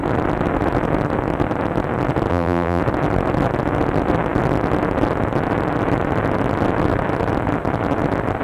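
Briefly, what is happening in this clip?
Surf and rough water rushing and crashing in a steady, dense roar, heard through the dull, narrow sound of an old film soundtrack.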